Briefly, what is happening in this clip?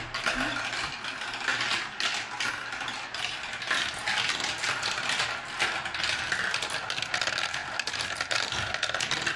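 Many glass marbles rolling and clattering at once through a translucent plastic marble run, a dense, unbroken stream of clicks and rattles.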